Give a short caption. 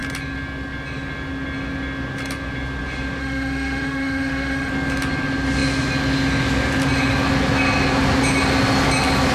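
Metra commuter train approaching and rolling past, a diesel locomotive pulling bilevel coaches.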